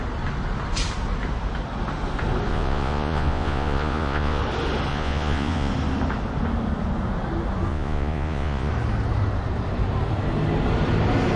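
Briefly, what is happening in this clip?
Street traffic: motor vehicle engines running and passing.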